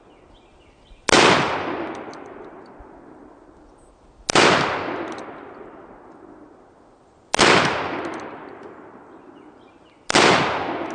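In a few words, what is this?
revolver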